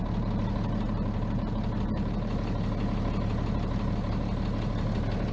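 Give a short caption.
Yuchai diesel engine of a front loader idling steadily while still cold, with the throttle eased back.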